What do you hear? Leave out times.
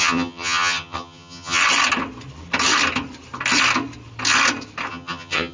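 Ratchet wrench clicking in short back-and-forth strokes as it undoes a rusty nut on a rear shock absorber's upper mounting stud.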